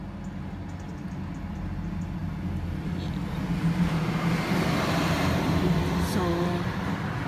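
A motor vehicle driving past on the road, its engine hum and tyre noise swelling to a peak about five seconds in, then easing off.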